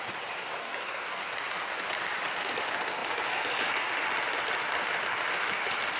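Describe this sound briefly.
Bachmann OO gauge Class 90 model locomotive and its train of coaches running along the model track: a steady rolling rattle of small wheels on rail with scattered clicks, growing louder as the train comes near and staying loud as it passes.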